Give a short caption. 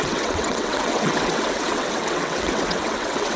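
Running water of a rocky river, a steady rush and trickle over stones.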